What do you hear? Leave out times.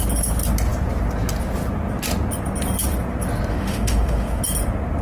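Scattered light clicks and clinks of makeup containers being handled, a handful of short taps over a low steady hum.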